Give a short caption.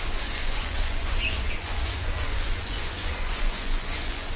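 A person eating rice by hand from a steel plate: fingers squishing and mixing rice against the plate, with chewing and mouth smacks heard as small scattered clicks, over a steady low hum.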